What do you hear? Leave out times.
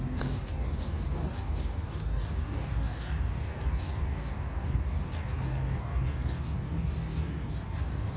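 Outdoor background: a steady low rumble, with many faint, short, high chirps scattered through it.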